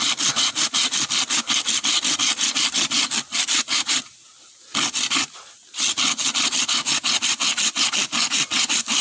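Hand saw cutting through a bamboo stem in quick, even back-and-forth strokes, stopping for about a second midway and pausing once more briefly before carrying on.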